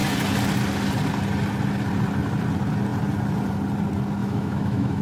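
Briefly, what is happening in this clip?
Beaten egg and milk poured into a frying pan of hot olive oil and sizzling.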